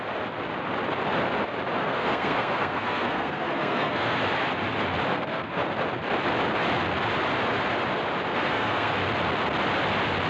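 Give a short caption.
Loud, steady wind buffeting the microphone as it moves along at road speed, a rushing noise that never lets up.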